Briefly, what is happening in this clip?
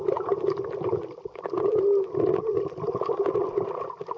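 Muffled underwater sound picked up by a submerged camera's microphone: a steady, wavering gurgling wash of water, with a few faint clicks.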